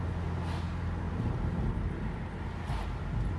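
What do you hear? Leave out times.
Steady engine drone and tyre noise inside a moving car's cabin.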